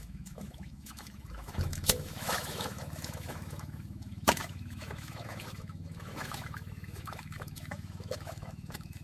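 A small motor hums steadily, most likely the pump draining the water. Water splashes over it, and two sharp knocks come about two and four and a half seconds in.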